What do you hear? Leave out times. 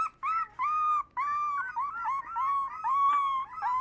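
Puppies howling. First a puppy gives long, wavering howls over a low steady hum.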